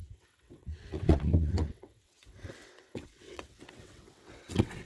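Car door opened by its outside handle and someone climbing into the driver's seat, with rustling, thumps and a few sharp clicks, then the door shut with a loud thud at the very end.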